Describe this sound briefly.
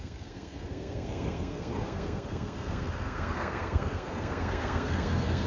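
A vehicle passing on the road.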